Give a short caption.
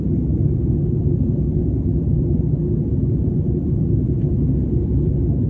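Steady low rumble of a jet airliner's engines and rushing air heard inside the passenger cabin while climbing after takeoff.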